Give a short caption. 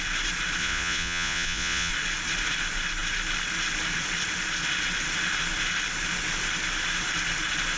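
A car driving at highway speed, heard from a camera mounted outside the car.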